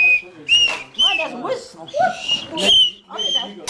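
A small toy whistle blown in short, high toots, about half a dozen, among voices and laughter at the table.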